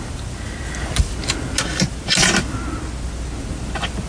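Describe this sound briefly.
Irregular sharp plastic clicks and taps of an ink pad being tapped onto a clear photopolymer stamp on an acrylic block, and the block being set down and pressed onto cardstock.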